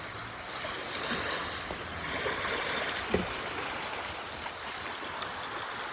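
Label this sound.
sea waves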